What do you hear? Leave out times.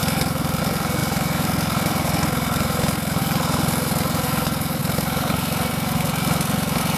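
Small gasoline engine driving a homemade log splitter, running at a steady speed throughout.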